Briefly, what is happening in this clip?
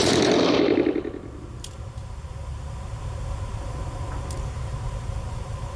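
Smith & Wesson Model 57 .41 Magnum revolver with a 4-inch barrel firing 175-grain Winchester Silver Tip loads.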